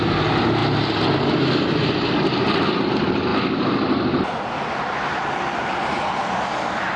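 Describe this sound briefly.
Four radial piston engines of a B-17 Flying Fortress droning loudly as the bomber passes low overhead.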